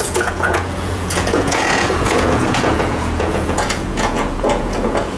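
Steel Allen key clicking and scraping against a brass air-conditioner service valve as it is fitted into the valve's Allen screw and worked: a handful of light metallic clicks and short scrapes, busiest about one and a half seconds in, over a steady low hum.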